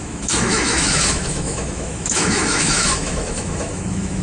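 Starter cranking the carburetted Toyota Kijang engine in three short bursts, the engine not catching. This follows a reset of the distributor's ignition timing, and the engine still won't start.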